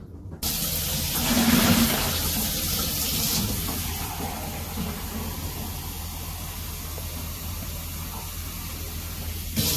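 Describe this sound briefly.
Water from a kitchen faucet running into a measuring cup in the sink.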